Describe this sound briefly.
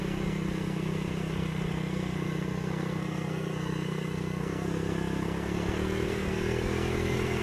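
A vehicle's engine runs steadily while the vehicle travels.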